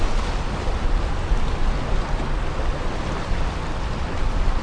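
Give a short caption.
Strong wind buffeting the microphone: a loud low rumble that rises and falls in gusts, with a fainter hiss above it.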